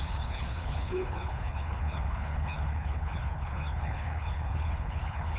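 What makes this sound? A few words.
birds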